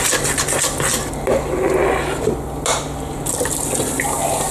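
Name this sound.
fork stirring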